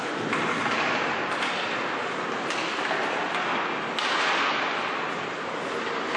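Ice hockey play on the rink: a continuous hiss of skates on the ice, with about five sudden louder surges and thuds of skates, sticks and puck.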